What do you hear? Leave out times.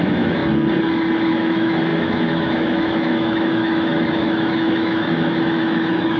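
Two electric guitars played through effects pedals and amplifiers as a loud, dense wall of distorted noise.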